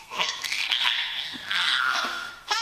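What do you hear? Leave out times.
A toddler girl laughing hard in high-pitched bursts.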